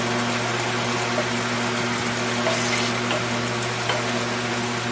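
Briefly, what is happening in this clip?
Thick meat curry bubbling and sizzling steadily in a pot as it fries down.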